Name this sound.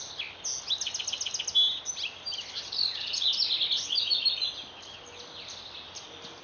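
songbird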